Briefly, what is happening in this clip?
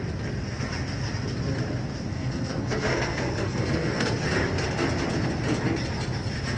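Container flat wagons of a freight train being shunted roll past at track level: a steady rumble of steel wheels on the rails with clacking over the rail joints.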